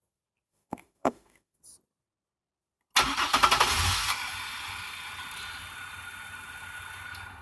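GM 3800 Series II 3.8-litre V6 starting on the key after a few clicks. It catches about two and a half seconds in with no long crank, runs loud for about a second, then settles into a steady idle. It is a healthy start, the no-spark, crank-no-start fault now cured.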